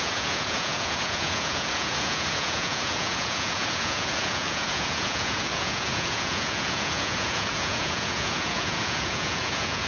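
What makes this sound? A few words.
waterfall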